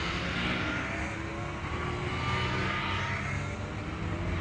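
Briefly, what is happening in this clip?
A procession of Ferrari sports cars driving past one after another, engines repeatedly revving up in rising sweeps as each car pulls away, over a steady low rumble of idling engines.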